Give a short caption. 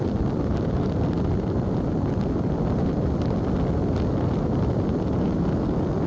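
Wind buffeting the microphone of a moving vehicle, with road and vehicle noise in a steady low rush.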